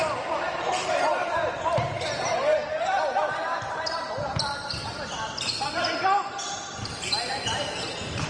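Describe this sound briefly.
A basketball bouncing and being dribbled on an indoor hardwood court, echoing in a large sports hall, with players' voices calling out over it.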